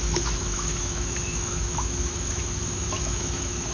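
A steady, high-pitched insect chorus droning without a break, over faint small splashes of water and a faint steady low hum.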